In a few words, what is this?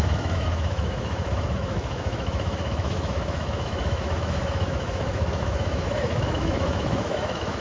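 traffic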